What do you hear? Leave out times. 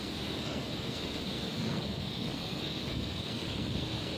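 Steady, unchanging machinery din of a garment factory floor, with a constant hiss over a low rumble.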